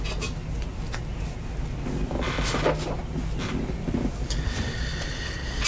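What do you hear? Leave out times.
Light handling sounds over low room hum: a few scattered soft clicks and taps as a stack of trading cards is gathered up off a table mat.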